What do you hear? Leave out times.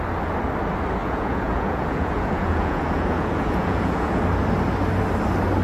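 Continuous city road traffic.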